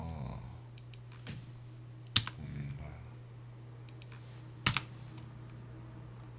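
Computer keyboard keystrokes: a handful of scattered key presses, two of them sharp and loud about two and a half and five seconds in, over a steady low hum.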